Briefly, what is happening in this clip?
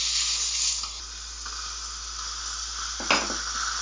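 A steady hiss with a few sharp instrument clicks.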